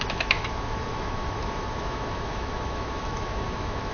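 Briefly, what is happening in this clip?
Computer keyboard typing, faint.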